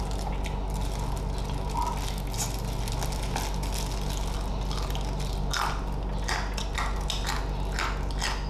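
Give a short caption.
Close-up chewing and crunching of Thai-sauced chicken feet and crisp green mango.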